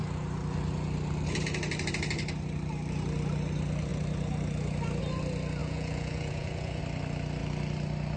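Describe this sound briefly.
Car driving on the road: a steady engine and road drone.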